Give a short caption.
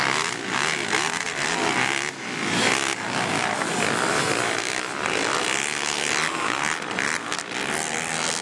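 Racing quad engines revving up and down, their pitch rising and falling continuously as the ATVs accelerate and brake around a dirt track.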